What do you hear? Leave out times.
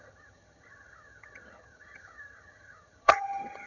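A flock of crows calling faintly, many short overlapping calls.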